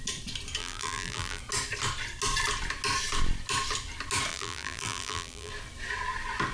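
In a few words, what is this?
bottling equipment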